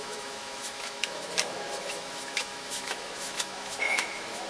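Baseball trading cards handled and sorted through by hand, making faint, scattered light clicks and ticks.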